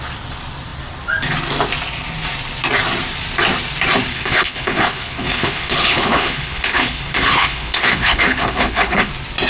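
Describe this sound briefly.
Corned beef and potatoes sizzling in a steel wok while a metal spatula scrapes and clanks against the pan.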